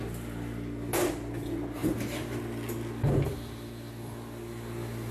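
Heavy door knocks over a steady machine hum: a sharp knock about a second in, a lighter one near two seconds, then a loud, deep bang just after three seconds.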